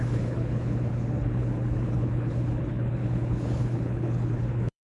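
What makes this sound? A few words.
room tone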